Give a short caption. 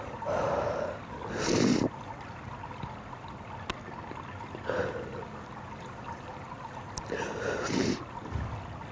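A woman crying quietly.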